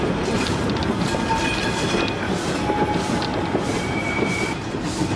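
Standard-gauge heritage railway carriages running at speed on a curve: a steady rumble of wheels on rail with clicks over the rail joints, and several short high squeals from the wheel flanges.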